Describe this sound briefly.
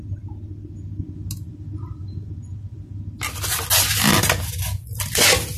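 Scattered light clicks and taps.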